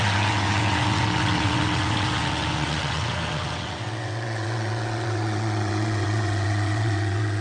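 Propeller-driven light plane with a Honda-based Viking auto-conversion engine, a Rans S-7, flying past with a steady engine-and-propeller drone. About halfway through it switches to a second pass, whose pitch sinks slowly as the plane goes by.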